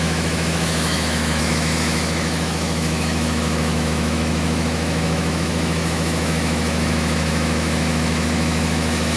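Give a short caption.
A large vertical band sawmill (Hai Tai Iron Works) runs with a steady, loud motor hum while its blade saws lengthwise through a thick tamarind log fed on the carriage.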